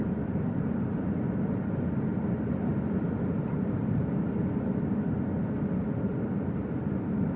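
Steady rumble of a vehicle on the move, road and engine noise with no distinct events.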